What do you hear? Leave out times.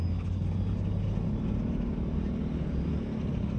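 Riding a Yamaha Taurus motorbike in city traffic: the bike's engine and road noise run steadily.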